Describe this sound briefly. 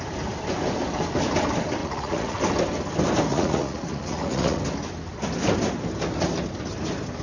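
Heavy diesel engine running steadily.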